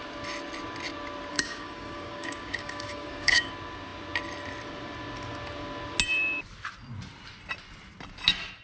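Steel pliers clicking and scraping on plasma-cut steel plates as the cut edges are cleaned of dross, with a few sharp metal clinks, one ringing briefly about five and a half seconds in. A steady hum sits under it and drops away about two-thirds through.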